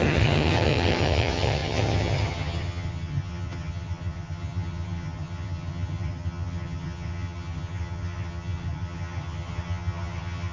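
Wind and lapping water for the first couple of seconds. After that, a steady low drone with a quick fluttering beat comes from the passing gas tanker's engine.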